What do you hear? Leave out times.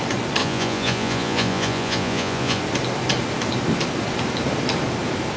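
Robart model Stirling hot-air engine running on the leftover heat in its glass hot cylinder with the alcohol lamp removed: a faint, fast, even mechanical ticking that grows gradually quieter as the engine cools.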